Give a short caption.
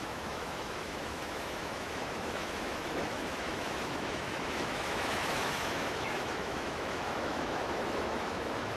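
Sea waves washing on a shore: a steady surf hiss.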